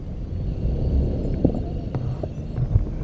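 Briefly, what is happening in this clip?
Muffled underwater sound picked up by a submerged camera: a continuous low rumble with scattered short clicks and knocks.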